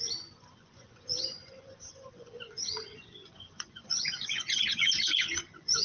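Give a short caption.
Sooty-headed bulbul (kutilang) calling.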